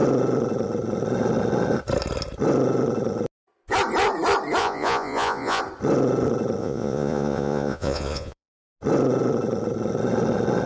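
A dog growling in long, rough stretches with short silent breaks, one stretch breaking into quick pulses about four a second. Near the end a wavering, pitched howl begins.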